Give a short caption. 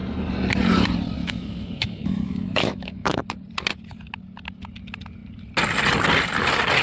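Sharp clicks and knocks of plastic toy cars, a toy remote control and batteries being handled, over a steady low hum.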